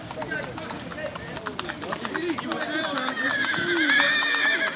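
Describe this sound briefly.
A gaited horse's hooves clip-clopping on a paved road in a quick, even rhythm under a rider, with people's voices in the background.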